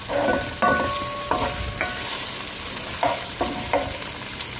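Food frying in oil in a pot, a light steady sizzle, while a utensil stirs and knocks against the pot several times. Each knock rings briefly.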